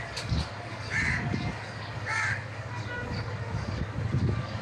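A crow cawing twice, about a second apart, over a steady low outdoor rumble.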